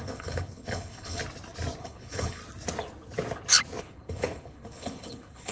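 Grey cockatiel giving a few short, harsh, breathy sounds, the clearest one just over halfway through, over an uneven low rumble on the microphone.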